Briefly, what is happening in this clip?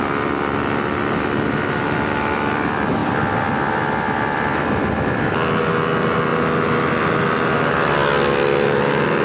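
Several single-cylinder sport motorcycles run hard at high speed side by side: a Yamaha R15 V3 in fifth gear alongside a KTM RC 200 and a TVS Apache RR 310, both with really loud Akrapovic aftermarket exhausts. Steady engine drone whose pitch shifts a few times as the throttles change, over wind rush.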